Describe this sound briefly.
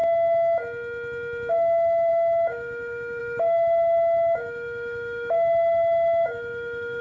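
Railroad level-crossing warning siren sounding from a horn loudspeaker on the crossing mast.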